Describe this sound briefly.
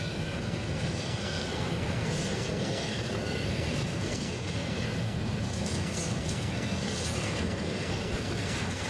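Double-stack intermodal freight train's well cars rolling past at close range: a steady, loud rumble and clatter of steel wheels on rail.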